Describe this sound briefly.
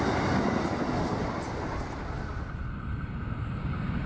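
Diesel-electric freight locomotives, Pacific National 93 class and NR class, passing one after another with their engines running and container wagons rumbling over the rails.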